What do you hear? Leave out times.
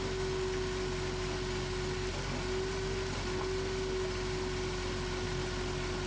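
2007 Dodge Grand Caravan's V6 engine idling rough with an intermittent misfire, which is traced to a spark plug wire arcing through a damaged boot. A strong steady whine runs over the idle, wavering briefly a few times.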